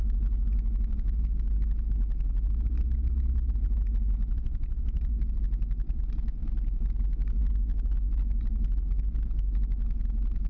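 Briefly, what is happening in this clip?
Motor vehicle driving slowly uphill: a steady low rumble of engine and road noise with a faint hum.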